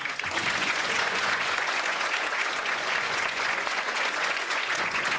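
Audience and cast applauding: dense, steady clapping that breaks out at once and holds level.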